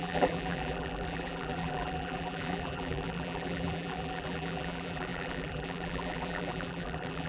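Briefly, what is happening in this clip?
Interior running noise of a Kintetsu 22000 series ACE limited express, heard from the vestibule deck.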